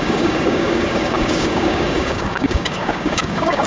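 A steady low kitchen hum, then from about halfway a few light knocks and clinks of tableware being handled on a wooden counter.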